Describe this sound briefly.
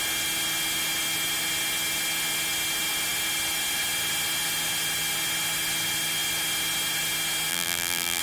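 Radio-controlled scale model helicopter in flight, heard from inside its cabin: a steady high-pitched whine from the motor and rotor drive over a rushing noise.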